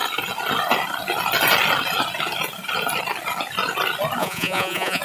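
Heavy monsoon rain falling steadily, a continuous hiss of rain on wet ground and vegetation.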